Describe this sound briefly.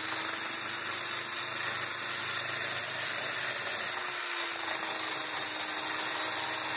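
Electric drill with a diamond-coated core bit grinding into a ceramic saucer, starting a hole. The motor's pitch sags and picks back up several times as the bit catches.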